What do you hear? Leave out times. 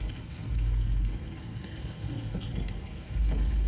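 Meat sizzling and crackling over charcoal on a barrel grill, with metal tongs clicking now and then against the grate.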